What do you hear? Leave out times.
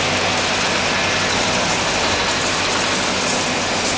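Heavy diesel construction machinery (excavator and dump trucks) running steadily, with a low hum under a broad noisy din.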